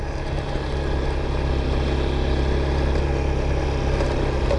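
Motorcycle engine running at a steady pitch while riding, with no change in speed.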